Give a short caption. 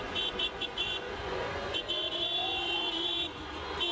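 Many vehicle horns honking over and over in a slow-moving convoy.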